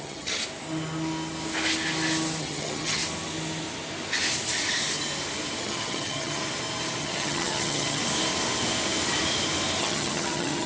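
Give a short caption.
Haas VF-2 vertical machining center running a milling job with flood coolant spraying inside its enclosure: a steady machine hum and hiss with a low steady tone.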